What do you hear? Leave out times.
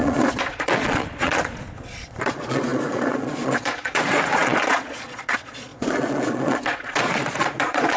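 Skateboard wheels rolling on asphalt, with many sharp clacks of the board popping and landing and the scrape of metal trucks grinding along a low wooden box.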